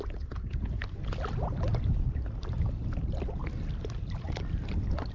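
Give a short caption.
Water lapping and splashing around a float tube.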